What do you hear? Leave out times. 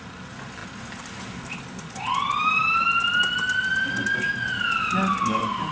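Emergency vehicle siren wailing.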